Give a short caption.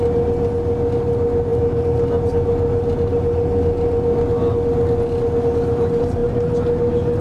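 Cabin noise of a moving road vehicle: steady engine and road rumble with a constant hum over it, heard from inside.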